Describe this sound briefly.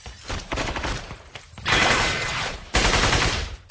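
Heavy gunfire: dense, overlapping bursts of automatic and rifle fire.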